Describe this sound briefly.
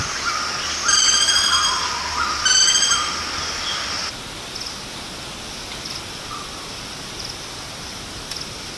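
Flameback woodpecker calling.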